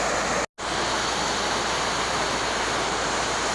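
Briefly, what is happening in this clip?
River rapids, water rushing steadily over rocks.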